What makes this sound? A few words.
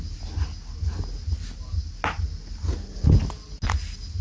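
fidget toy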